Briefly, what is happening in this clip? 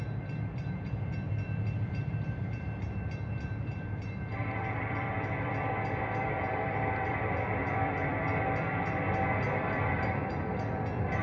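Approaching Norfolk Southern freight train's diesel locomotives with a steady low rumble.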